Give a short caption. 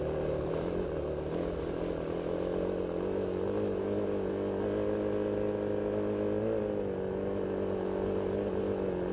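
ATV engine running while riding along a bumpy dirt trail.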